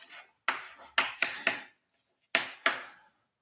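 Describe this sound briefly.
Chalk writing on a blackboard: a series of short taps and scrapes in irregular strokes, with brief pauses between them.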